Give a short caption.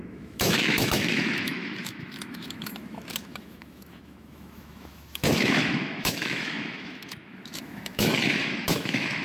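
Rifle fire from several vintage bolt-action military rifles on an outdoor range.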